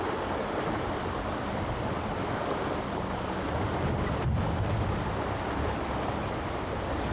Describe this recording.
Cicadas sound, Traffic Sound, Stream, Very hot weather, Zoom H2n MS+ XY